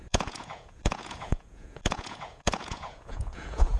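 Four pistol shots fired by the shooter, unevenly spaced over about two and a half seconds.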